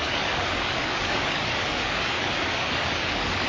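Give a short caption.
Steady, heavy rain pouring down onto a street.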